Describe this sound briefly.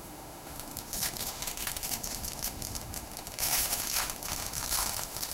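Foil trading-card pack being torn open by hand: crinkling of the wrapper.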